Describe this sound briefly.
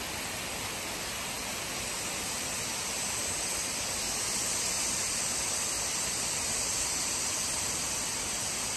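Water from a small forest waterfall spilling down several cascades over rock ledges into shallow pools.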